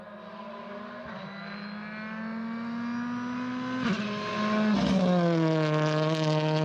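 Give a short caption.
Rally cars at full stage speed, engines revving hard and shifting up and down through the gears. There are three loud, close passes.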